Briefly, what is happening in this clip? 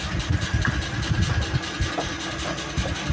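Scattered light clicks and taps of small plastic toy pots, plates and a spoon being handled, over a steady mechanical hum.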